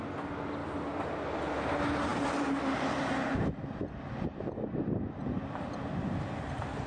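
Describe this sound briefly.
Wind blowing on the microphone together with road traffic.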